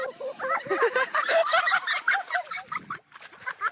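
Excited voices laughing and shrieking in rapid bursts, with a short lull about three seconds in.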